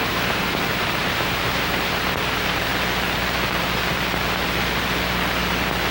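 Steady hiss of an old film soundtrack transfer, with a low electrical hum underneath and a few faint clicks, the sharpest about two seconds in.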